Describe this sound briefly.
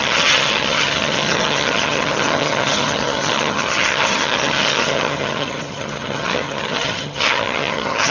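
Anar flower-pot fountain and six chakri ground spinners burning together.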